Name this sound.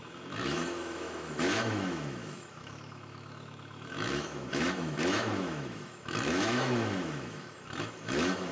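diesel engine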